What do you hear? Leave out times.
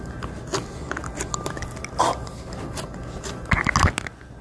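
White slime squeezed and kneaded by hand, making sticky squelches and small crackling pops.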